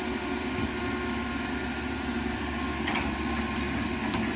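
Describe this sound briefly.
Komatsu PC195 hydraulic excavator's diesel engine running steadily as the machine works its bucket through brush. A few sharp knocks and snaps are scattered through it.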